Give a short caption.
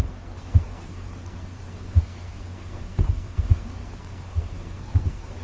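A steady low hum with about a dozen dull, irregular low thumps over it, some in quick pairs: desk knocks from keyboard and mouse use carried to the microphone.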